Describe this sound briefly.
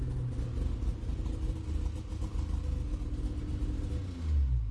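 A snowmobile's 800 cc three-cylinder two-stroke engine running steadily in an enclosed garage.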